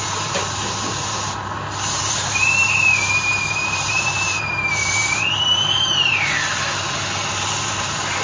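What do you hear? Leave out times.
Wood lathe motor running steadily while a palm-wood workpiece spins.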